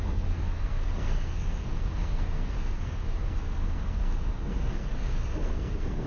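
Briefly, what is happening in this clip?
Tuned MK7 VW Golf GTI's turbocharged 2.0-litre four-cylinder, with an APR Stage 2 tune and CTS downpipe, heard from inside the cabin while driving. A steady exhaust drone runs with scattered pops and crackles.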